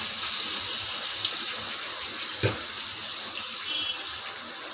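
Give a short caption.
Poori deep-frying in hot oil in a steel kadai.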